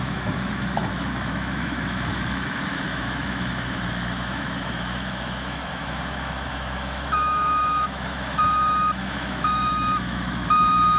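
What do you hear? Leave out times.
New Holland C238 compact track loader's diesel engine running steadily as it works.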